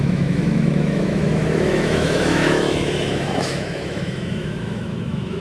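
Motor scooter engine running close by, then slowly fading as it moves off.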